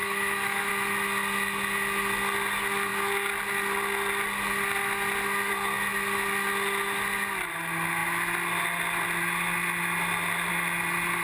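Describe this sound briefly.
Electric motor and propeller of a Skywalker FPV plane in flight (Exceed RC Rocket 3015 1200kv brushless motor with a 9x4.5 APC prop), heard from a wing-mounted GoPro with steady wind hiss.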